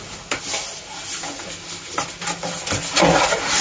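Cardboard box lid being worked up and slid off its snug base: faint rubbing with a few light taps, then a louder scrape of cardboard about three seconds in.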